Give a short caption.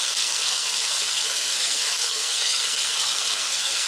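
Small waterfall splashing down rock ledges into a shallow pool.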